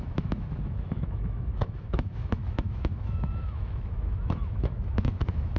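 Fireworks display: a rapid, irregular series of sharp bangs from bursting shells over a continuous low rumble.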